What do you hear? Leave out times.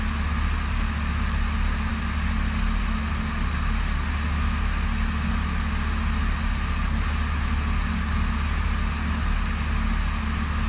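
Light aircraft's piston engine and propeller droning at a steady cruise setting, with an even rushing noise over it that does not change.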